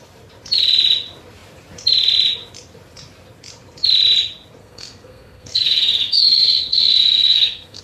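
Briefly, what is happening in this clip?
Female prenjak tamu (prinia) calling in its long rapid 'ngetir' trill.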